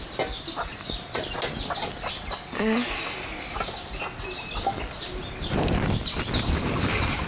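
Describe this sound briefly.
Birds chirping continually, many short high calls, with a few knocks and clatters from the round steel cake pot and steel plate being handled as the cake is turned out.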